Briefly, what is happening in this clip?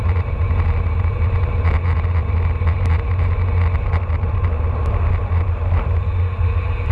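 Wind rushing over an action camera's microphone on a road bike moving at about 25 to 30 mph, a steady heavy low rumble mixed with tyre noise on the road, with scattered short clicks.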